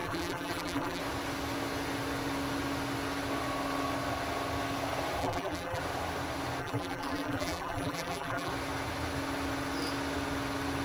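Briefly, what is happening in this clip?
Bridgeport vertical milling machine running steadily on its variable frequency drive, a constant motor hum with one held tone.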